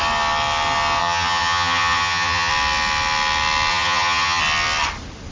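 Electric pet hair clipper running with a faint, steady buzz, stopping about four and a half seconds in.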